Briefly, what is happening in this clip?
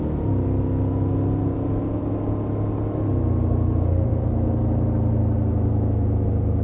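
Motorcycle engine and exhaust under way, the engine note climbing under acceleration and dropping back at each gear change, several times over, over a steady low road rumble.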